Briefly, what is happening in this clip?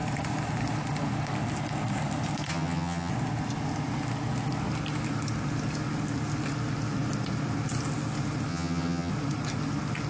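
Chicken pieces frying in a nonstick pan, the fat crackling with scattered small pops over a steady low hum.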